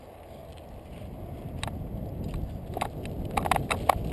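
Mountain bike riding over a rocky dirt trail: a low rumble of tyres and wind on the microphone that builds steadily, with a quick run of sharp rattles and clicks from the bike about three seconds in as it goes over rocks.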